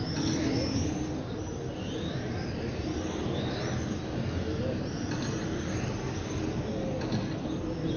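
Several electric RC touring cars racing, their brushless motors whining up and down in pitch as they accelerate and brake.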